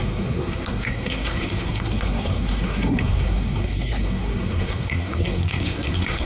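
Otter chewing and biting food, a scatter of small sharp clicks and crunches.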